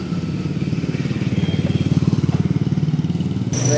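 A motorcycle engine running close by, a steady low rapid putter that swells slightly toward the middle and cuts off abruptly near the end.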